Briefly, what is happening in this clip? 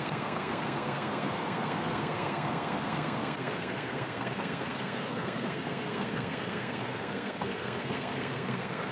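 Steady rush of a flowing stream, an even wash of water noise.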